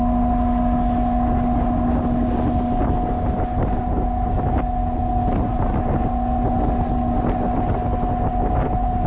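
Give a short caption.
Steady hum of a ship's machinery, two held tones over a low rumble, with wind buffeting the microphone.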